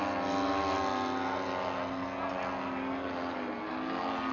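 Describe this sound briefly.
Engines of several radio-controlled model airplanes flying overhead.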